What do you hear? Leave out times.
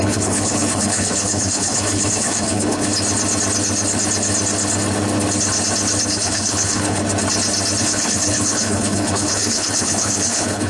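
Myford ML7 lathe running an end mill in an ER40 collet chuck.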